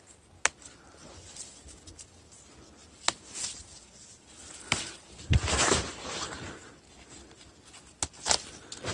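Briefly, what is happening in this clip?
Leafy shrubs and undergrowth rustling as a gloved hand and body push through the branches, with footsteps on dry leaf litter. Several sharp snaps come through the rustling.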